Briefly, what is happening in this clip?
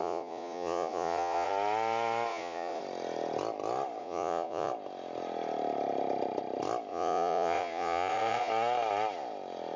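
Gasoline chainsaw cutting wood, its engine pitch dropping and climbing back again and again as the chain loads up in the cut and frees.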